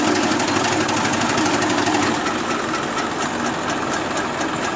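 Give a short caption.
Tractor engine running steadily while it drives a chaff cutter through a shaft.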